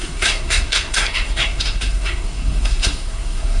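Irregular sharp metallic clicks and taps from hands working on bicycle parts during an inner-tube change, over a steady low hum.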